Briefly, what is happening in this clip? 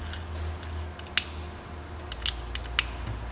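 Small sharp clicks and ticks of a screwdriver working the screws of a metal airsoft gearbox shell held in the hands. About five separate clicks come at uneven intervals over a low steady hum.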